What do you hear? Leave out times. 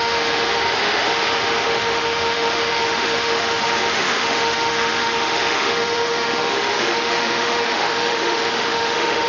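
Steady machine noise with a constant whine, like an industrial vacuum or extraction unit, running without a break.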